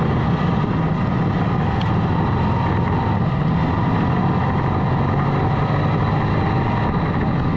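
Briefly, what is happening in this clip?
Hobby stock dirt-track race car's engine running hard under racing load, heard from inside the cockpit, loud and steady with little change in pitch.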